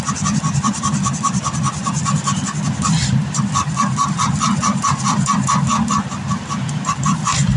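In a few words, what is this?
pen on paper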